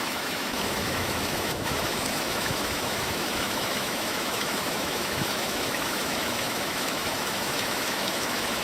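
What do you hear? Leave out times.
A steady rush of running water, even and unchanging throughout.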